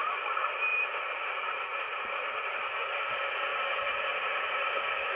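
A CB radio's speaker hisses with steady band-limited static while receiving on single sideband between transmissions, with a brief faint tone about a second in. A voice comes through the radio right at the end.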